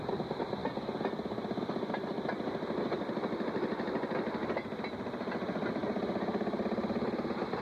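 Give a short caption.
Two-stroke gasoline engines of railroad motor cars (track speeders) running, with a rapid, even train of firing beats.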